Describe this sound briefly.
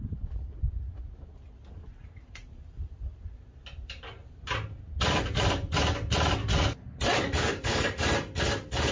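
Air impact wrench running in short bursts, driving bolts on the truck's front bumper brackets.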